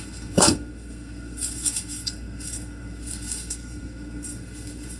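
Artificial flowers and greenery rustling softly as their stems are handled and worked into grapevine wreaths. Near the start there are two sharp clicks close together, the second one loud.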